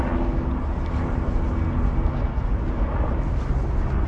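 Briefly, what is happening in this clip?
Steady low rumble of city traffic, with the hum of engines fading in and out over it.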